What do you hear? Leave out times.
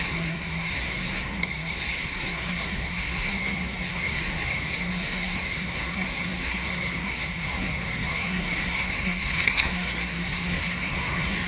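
Jet ski engine running steadily at speed.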